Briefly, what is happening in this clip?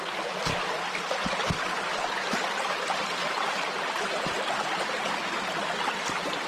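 Steady rushing of running water, with a few faint clicks scattered through it.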